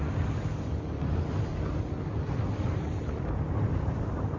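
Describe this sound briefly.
A small boat's motor running steadily underway, with wind buffeting the microphone and water rushing past the hull.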